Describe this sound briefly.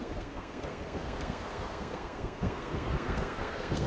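Wind buffeting a GoPro's microphone in a steady low rumble, over rough surf washing against jetty rocks.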